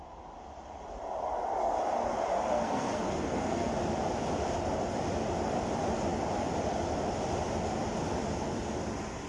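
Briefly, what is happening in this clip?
Keisei 3100-series electric train passing through the station at speed without stopping.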